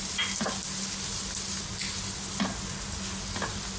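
Crushed garlic sizzling in oil and butter in a nonstick frying pan as a silicone spatula stirs it, with a few light taps and scrapes of the spatula against the pan.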